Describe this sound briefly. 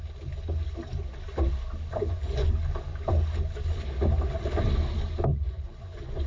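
Wind buffeting the microphone and sea noise aboard a small outrigger fishing boat: a heavy, gusty rumble with scattered knocks.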